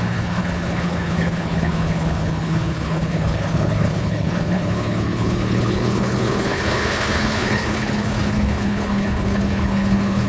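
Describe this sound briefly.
Yamaha YZF-R1 inline-four sport bike engine pulling hard at high revs, heard from the rider's position under heavy wind rush.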